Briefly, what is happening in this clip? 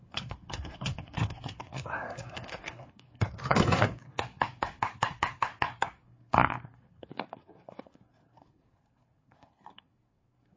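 Metal clicks and knocks from the SDS chuck of a Makita HR2400 hammer drill being handled and worked by hand, with a drill bit jammed in it. A dense run of clicks comes first.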